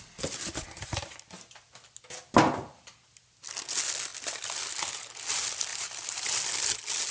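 Styrofoam box packaging handled and opened, with scattered scrapes and a sharp knock about two and a half seconds in. After a short pause, the clear plastic bags wrapping a microscope crinkle continuously as it is handled and lifted out.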